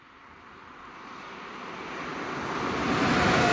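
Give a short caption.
Electric InterCity 225 express (Mark 4 coaches with a driving van trailer) passing at speed on overhead-wired main line. Wheel and rail noise grows as it approaches, stays loud and steady with a faint whine while the coaches pass close by.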